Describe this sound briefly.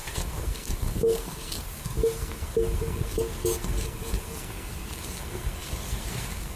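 Scissors cutting through thin pattern paper, faint.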